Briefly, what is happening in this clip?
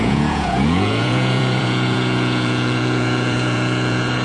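Portable fire pump engine revved up sharply from low speed and held at high, steady revs, pumping water out through the attack hoses.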